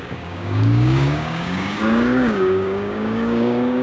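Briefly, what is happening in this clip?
McLaren 720S twin-turbo V8 accelerating hard in several separate runs, its pitch climbing and stepping down at each upshift.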